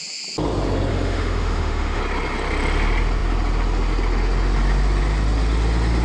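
Engine of a forestry fire truck running steadily with a low hum, starting about half a second in. A second, slightly higher hum joins about halfway.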